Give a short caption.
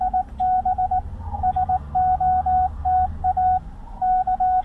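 Morse code (CW) coming from an Icom IC-705 transceiver tuned to 14.062 MHz in the 20-metre CW segment. It is a steady single-pitch tone keyed in a run of dits and dahs.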